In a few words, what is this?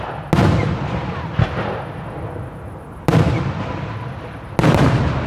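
fireworks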